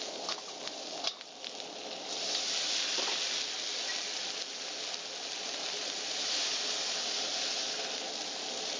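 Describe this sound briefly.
Stir-frying in a steel wok over a high-powered gas burner: a steady loud sizzle and hiss of food and liquid in the hot wok, with the burner's flame running underneath. A metal ladle scrapes and clatters against the wok, and the sound breaks off briefly a couple of times.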